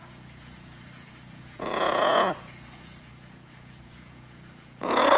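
Blue-and-gold macaw calling twice, loudly: a call about one and a half seconds in and a shorter, louder one near the end.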